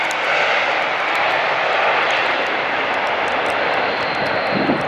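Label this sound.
jet airliner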